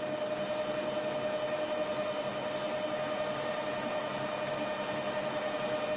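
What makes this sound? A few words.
lathe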